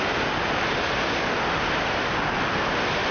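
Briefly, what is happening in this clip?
Loud, steady rush of airflow over a body-mounted camera's microphone during wingsuit flight.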